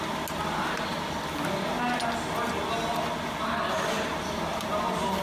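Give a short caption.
A steady low machine hum with faint voices talking in the background, and a few light clicks.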